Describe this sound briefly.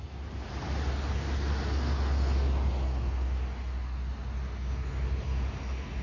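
Road traffic going by.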